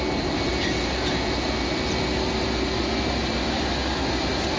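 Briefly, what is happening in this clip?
Steady jet engine and airflow noise heard inside the cabin of an Airbus A320-family airliner in flight, with a faint steady hum under it.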